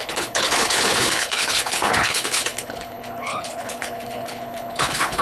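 Hard objects clattering and rattling for about two and a half seconds, then a few knocks near the end, over a faint steady hum.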